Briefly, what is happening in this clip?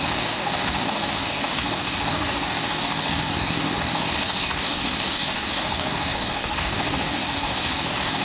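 Single-cylinder diesel engine running steadily, belt-driving a circular saw blade that rips a coconut-wood beam.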